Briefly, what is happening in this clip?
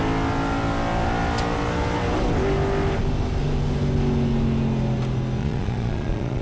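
Aston Martin GT4 race car's V8 engine heard from inside the cockpit at racing speed.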